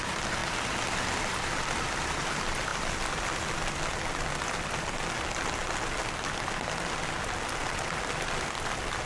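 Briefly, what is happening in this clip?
Heavy rain falling in a steady dense hiss, with a few sharp drop ticks here and there.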